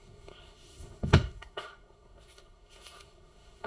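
Handling noise of a Wurkkos FC13 flashlight being unscrewed and taken apart on a desk: faint scraping and rustling, with one sharp click about a second in and a few lighter clicks after it.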